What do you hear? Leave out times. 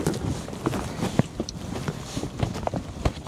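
Hiking boots knocking and scuffing on wet rock and loose stones during a steep scramble: a fast, uneven run of sharp taps and scrapes over rustle and wind on the microphone.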